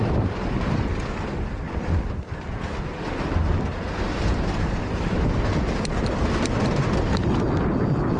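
Wind rushing over the microphone of a mountain bike descending at speed, mixed with the rumble of the tyres rolling over the bridge planks and trail. A few sharp clicks and rattles in the second half.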